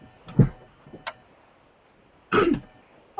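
A person clearing their throat and coughing in a few short bursts, with a sharp click about a second in and a couple of brief voiced sounds near the end.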